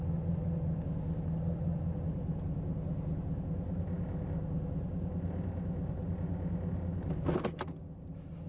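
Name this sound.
car engine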